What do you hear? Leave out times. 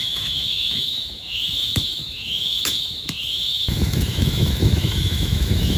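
Insects chirping in a steady, high, pulsing band throughout.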